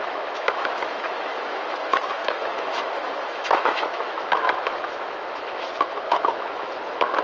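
Frontenis rally: a hard rubber ball struck by stringed rackets and smacking off the front wall and floor, about a dozen sharp knocks at irregular intervals, the loudest about three and a half seconds in, over a steady background hiss.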